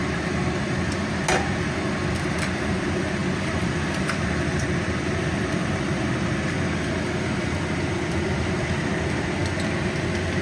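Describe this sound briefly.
A steady low hum with a light sizzle of eggs frying in oil in a non-stick pan.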